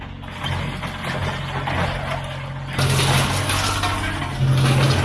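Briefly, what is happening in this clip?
Komatsu PW30 wheeled excavator's diesel engine running under hydraulic load while the bucket and thumb dig into a pile of scrap metal, with scraping, clanking and crunching of metal.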